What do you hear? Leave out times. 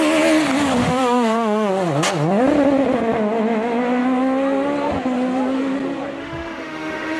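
Peugeot 306 Maxi rally car's high-revving 2.0-litre four-cylinder engine at full race pace, its revs climbing and dropping repeatedly through gear changes and corners.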